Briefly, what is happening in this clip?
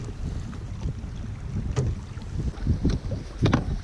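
Wind buffeting the microphone in a low, constant rumble, with choppy sea water slapping and splashing against a kayak in many short, irregular knocks.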